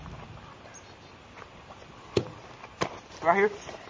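Two sharp knocks a little over half a second apart during a ground-ball fielding drill, a baseball striking and landing in a leather fielding glove, over faint outdoor background. A short spoken word follows near the end.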